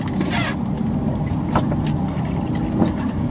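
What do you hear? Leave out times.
Outboard motor running at a steady idle, a low even hum, with a few sharp clicks and knocks scattered through it.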